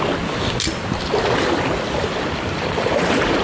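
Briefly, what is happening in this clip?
Shallow stream running over a rocky riffle, a steady rushing hiss.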